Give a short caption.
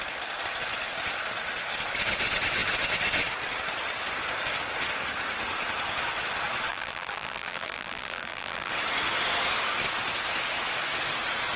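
HO-scale model train running on its track, heard from a camera riding aboard it: a steady whirring rush of the motor and wheels on the rails.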